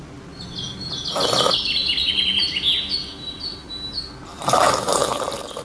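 Birds chirping in a run of short, quick high notes, over a steady background hiss. Two brief rushing bursts of noise break in, the louder one near the end.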